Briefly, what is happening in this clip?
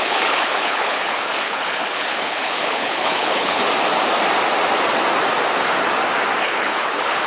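Small sea waves breaking and washing up a sandy beach.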